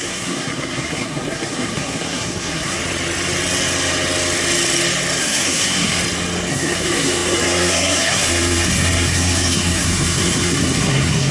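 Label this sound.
lawn mower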